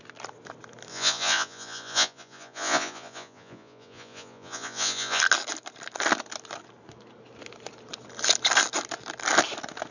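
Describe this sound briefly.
Foil trading-card pack wrappers being torn open and crumpled by hand, a crinkling and tearing that comes in repeated irregular bursts with short pauses between.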